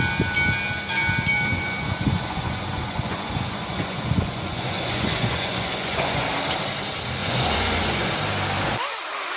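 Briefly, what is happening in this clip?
Level-crossing warning bell of the classic type ringing in rapid, even strokes while a diesel railbus passes over the crossing.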